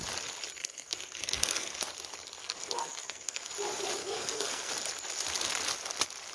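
Crinkling and rustling, with scattered snaps and clicks, as someone pushes through dense undergrowth while handling plastic sheeting.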